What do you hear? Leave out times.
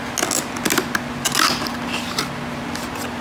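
Cardboard packaging being opened by hand: scattered clicks and rustles as the box's end flap and tab are lifted.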